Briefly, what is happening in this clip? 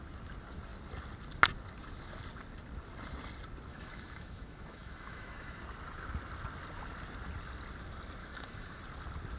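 Rubber wellington boots wading through a shallow, stony stream, the water sloshing and swirling around them with each step.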